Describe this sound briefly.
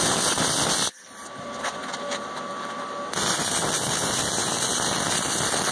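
Arc welding on steel: a steady crackling sizzle as beads are laid joining steel plates to a steel-pipe bumper.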